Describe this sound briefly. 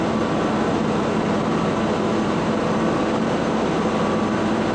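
Steady mechanical drone with a few constant hum tones, from the heavy self-propelled carriers and their machinery sliding a large steel bridge girder into place.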